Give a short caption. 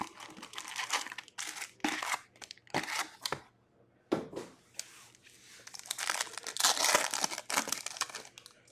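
Plastic wrap and foil trading-card packs crinkling as they are handled, in irregular bursts.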